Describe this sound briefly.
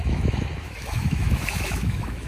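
Wind buffeting the microphone.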